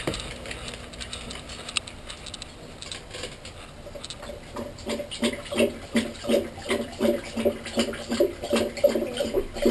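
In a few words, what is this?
dog lapping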